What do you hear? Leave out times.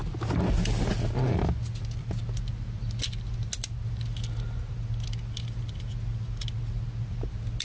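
Light metallic clicks and clatter of a small socket and finger ratchet being handled, with a few sharp clicks and some shuffling movement, over a faint low hum.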